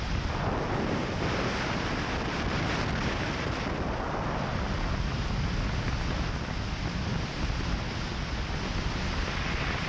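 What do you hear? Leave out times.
Wind rushing over the microphone of a helmet camera on a moving motorcycle.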